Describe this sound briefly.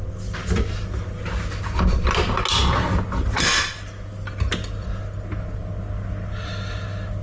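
Knocks and clatter of the steel bowl and stand mixer being handled.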